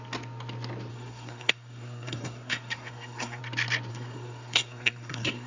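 Coin pusher machine running with a steady low hum while quarters clink and slide against each other. One sharp click comes just under two seconds in, and the clinks get busier near the end.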